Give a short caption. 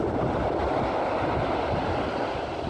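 Stormy surf washing up a sandy beach, a steady rushing hiss.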